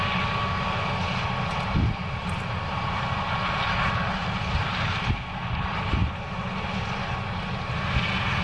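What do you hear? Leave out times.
A John Deere S670 combine running under load as it harvests corn: a steady engine drone and machine hum with a constant high whine.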